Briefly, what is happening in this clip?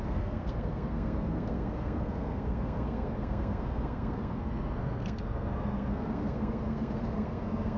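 Steady rumble of road traffic.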